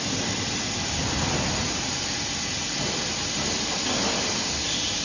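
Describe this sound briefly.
Steady loud hiss of the coolant spray nozzle on a CNC diamond-cut wheel lathe as its tool turns an aluminium rim.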